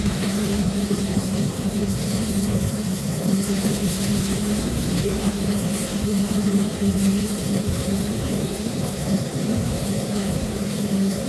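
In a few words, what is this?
frying steak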